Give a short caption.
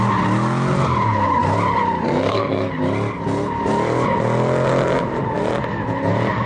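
GMC Sierra pickup doing donuts, its engine revving up and falling back over and over while the tyres squeal and skid on the asphalt.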